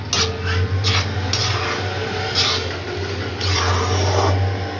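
Spatula scraping and stirring thick semolina upma around a kadai, in several irregular strokes over a low steady hum.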